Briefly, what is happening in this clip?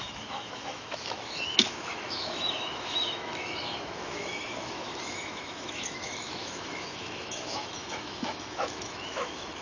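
Boston terrier puppy whimpering in short whines, eager to get at toads in the pool, with a few faint clicks and knocks.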